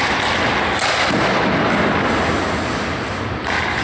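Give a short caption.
Ice hockey goalie drill on a rink.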